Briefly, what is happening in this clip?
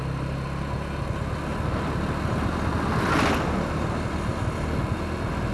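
Motorcycle engine running while riding along a road, with road and wind noise.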